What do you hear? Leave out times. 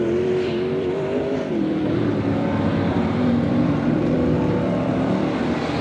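Engines of several figure-eight race cars running together through the turns. Their notes overlap at different pitches and shift slowly as the drivers lift and get back on the throttle, at a steady level throughout.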